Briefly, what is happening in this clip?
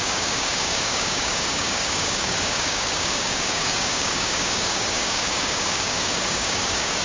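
TV static: a steady, unbroken hiss, brightest in the high treble.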